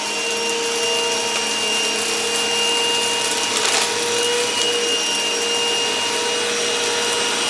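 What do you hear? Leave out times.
Eureka Maxima upright vacuum cleaner switched on and running with a steady high whine as it is pushed over shredded paper on a rug.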